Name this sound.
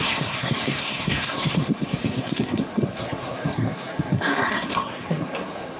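water pouring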